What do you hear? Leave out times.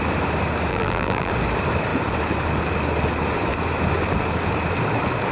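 Small rainforest stream cascading over mossy rocks close by: a steady rush of water.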